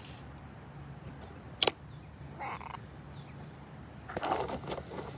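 Short harsh calls from pet parrots, a white cockatoo and cockatiels, over a low steady hum. A sharp click comes about one and a half seconds in, and a dense scratchy cluster of sounds about two-thirds of the way through is the loudest part.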